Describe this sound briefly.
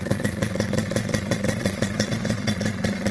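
Yamaha F1ZR's single-cylinder two-stroke engine running steadily through an aftermarket welded 'belahan' expansion-chamber exhaust, giving a crisp exhaust note.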